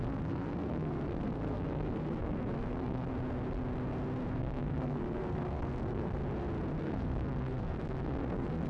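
Small radio-controlled toy aircraft's motors and propellers running in flight, heard close up from the onboard camera: a steady, loud buzz whose pitch wavers slightly, mixed with rushing air on the microphone.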